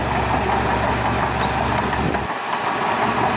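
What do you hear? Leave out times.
Shantui DH17C2 bulldozer's diesel engine running steadily under work, with a dense, continuous mechanical clatter.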